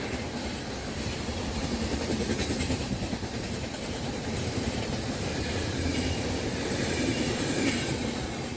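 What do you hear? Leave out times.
WAP-7 electric locomotive and its express coaches passing at speed: the sound builds as the train approaches.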